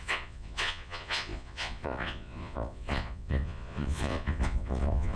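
Bar clamps being set and tightened onto a scrap board: an irregular run of clicks and knocks from the clamp parts and wood, loudest about three and a half seconds in.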